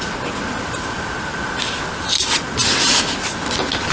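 Blue masking tape being handled and laid onto a sheet of clear acetate: one sharp click about two and a half seconds in as a strip comes free, then brief rustling and small ticks near the end as the strip is pressed down.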